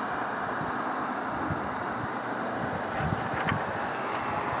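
Steady high-pitched chirring of insects, unbroken throughout, over a low even background hiss.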